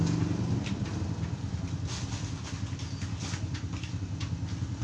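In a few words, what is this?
engine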